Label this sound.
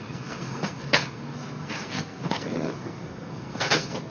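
knocks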